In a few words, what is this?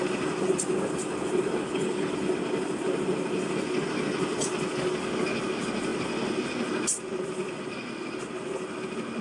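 grinding mill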